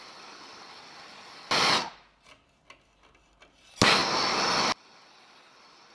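MAPP gas hand torch flame hissing steadily while it heats aluminium for brazing. A short louder rush of flame noise comes about one and a half seconds in, then a quiet stretch with a few faint clicks, then a second, longer loud rush of about a second before it settles to a fainter hiss.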